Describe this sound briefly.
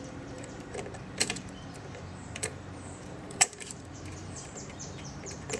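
Light metallic clicks and taps of small steel parts being handled as a linkage arm is set into place on a Victor phonograph spring motor. The clicks are scattered.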